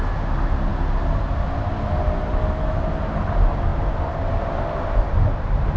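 Steady road and tyre noise with a low rumble from a Honda CR-V driving on a city street. A faint whine comes in about a second in, rising slightly, and fades out near the end.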